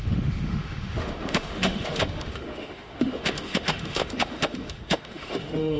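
Wind buffeting the microphone aboard a small fishing boat, then, from about a second in, a run of a dozen or so sharp, irregular knocks and clicks. A man's voice starts near the end.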